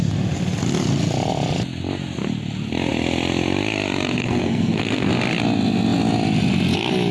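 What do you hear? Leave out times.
Dirt bike engines revving and riding past one after another, the engine pitch rising and falling as each bike accelerates and goes by.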